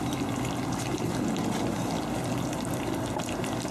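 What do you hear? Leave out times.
A litter of Havanese puppies eating soft food from stainless-steel pans: steady wet lapping and smacking, with scattered small clicks and a few louder knocks.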